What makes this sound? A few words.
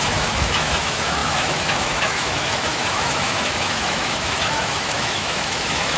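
rain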